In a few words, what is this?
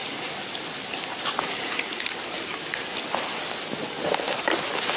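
ambience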